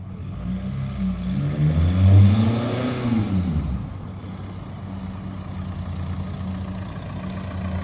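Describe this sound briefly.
VW Caddy SDI van's diesel engine through a custom stainless steel performance exhaust, driving toward the listener.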